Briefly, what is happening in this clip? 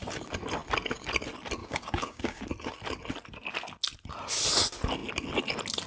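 Close-miked chewing and crunching of food.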